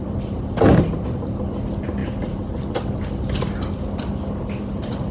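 A single sharp thump about half a second in, followed by a few faint clicks, over a faint steady low hum.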